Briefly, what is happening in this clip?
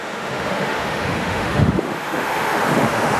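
City street ambience: traffic running by with wind buffeting the microphone.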